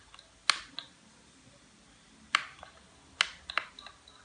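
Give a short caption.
Sharp plastic clicks of the direction buttons on a Foscam FBM3501 baby monitor's handheld parent unit being pressed, about ten clicks, several in quick pairs, while the camera is steered.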